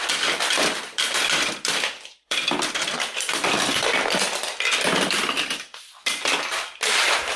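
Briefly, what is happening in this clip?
Toys clattering and rattling as they are tossed and raked into a toy box, in irregular bursts of many quick knocks with short pauses between.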